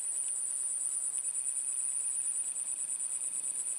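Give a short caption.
Insects trilling steadily in a continuous high-pitched, rapidly pulsing chorus, with a fainter, lower steady tone alongside.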